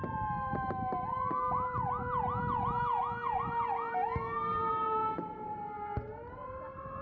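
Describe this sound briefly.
Several whistling fireworks shrieking at once, their long whistles overlapping and gliding slowly in pitch.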